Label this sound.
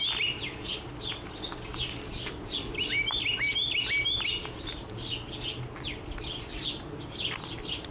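bird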